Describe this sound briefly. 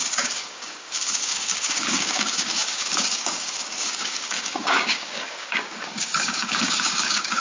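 A small brush scrubbing a circuit board in short bursts of strokes.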